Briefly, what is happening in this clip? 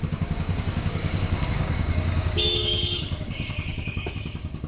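Motor vehicle engine running, swelling and easing.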